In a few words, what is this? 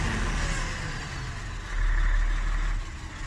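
truck engine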